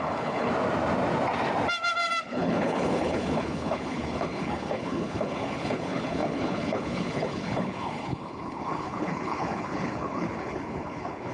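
A Renfe passenger train running past, with a short horn blast about one and a half seconds in. Then comes the rolling rumble of the wheels with regular clacks over the rail joints, about two a second, easing off near the end.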